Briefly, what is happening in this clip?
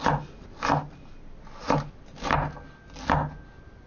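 Knife chopping vegetables on a cutting board.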